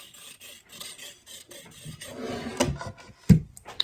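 Protein-test swab rubbed and scraped back and forth across a textured plastic cutting board, a faint irregular scratching. A sharp click about three and a half seconds in.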